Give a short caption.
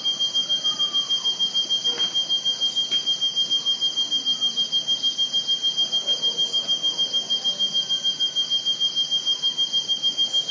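Nocturnal cicada singing: one steady, high-pitched tone pulsed rapidly and evenly, without a break.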